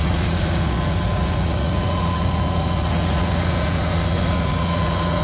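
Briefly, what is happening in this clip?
Steady drone of farm machinery at work: a CAT track tractor's diesel engine pulling a fertilizer applicator and air cart, with a steady whine running over it.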